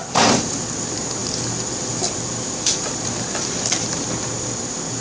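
Hands handling a plastic-wrapped doll and its cardboard box on a tabletop: one sharp knock about half a second in, then a few faint light taps.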